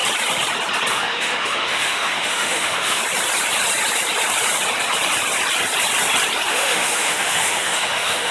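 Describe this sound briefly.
Steady rushing of water from a waterfall and its creek.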